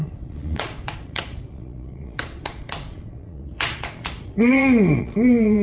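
Three rounds of three sharp hand smacks, fists pounding into palms to count out rock, paper, scissors. Near the end, a loud closed-mouth "mm" voice that rises and falls.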